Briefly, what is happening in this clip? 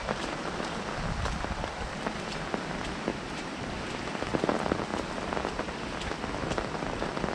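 Steady rain falling on an umbrella held overhead.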